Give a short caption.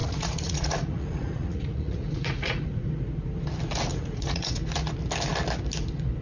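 Small items in a zippered cosmetic pouch clicking and rustling as a hand rummages through it: irregular light clicks and taps over a low steady hum.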